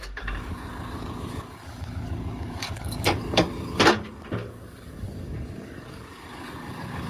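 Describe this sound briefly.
Farm tractor engine running steadily.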